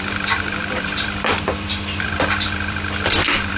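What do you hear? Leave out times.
Scattered light clicks and taps of hands working around a miniature brass model steam engine and a syringe, over a faint low hum.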